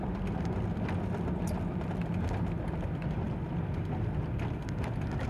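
Truck engine and road noise heard from inside the cab while driving: a steady low drone with a few short clicks.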